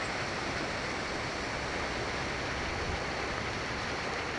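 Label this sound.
water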